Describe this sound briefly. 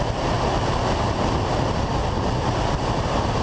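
Wind rushing over a roof-mounted action camera on a Renault Clio 182 at track speed: a steady, low, unbroken rush with the car's running noise underneath.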